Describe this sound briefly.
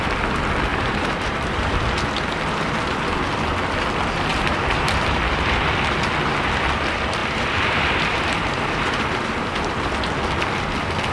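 Steady rain: an even hiss with scattered drop ticks.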